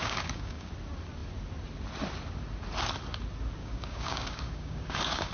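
Footsteps crunching through dry leaf litter on a forest floor: five uneven steps, roughly one a second.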